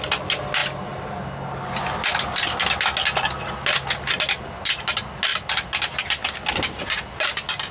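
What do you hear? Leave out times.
Deer antlers being rattled together to call in a buck.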